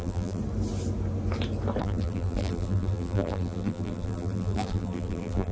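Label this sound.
drinking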